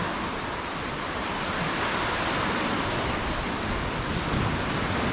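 Sea waves washing among the concrete tetrapods of a breakwater: a steady rush of water that swells a little partway through, with wind rumbling on the microphone.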